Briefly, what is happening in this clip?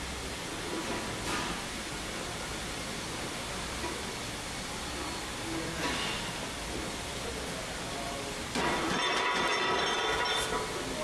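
Loaded barbell (about 200 lb) set back onto the squat rack's hooks after a set of back squats.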